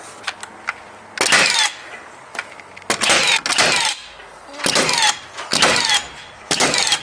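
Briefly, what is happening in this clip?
Cordless nail gun firing nails through plywood sheathing into overhead ceiling joists: sharp shots at an uneven pace, coming in clusters, with smaller knocks from the sheet being handled between them.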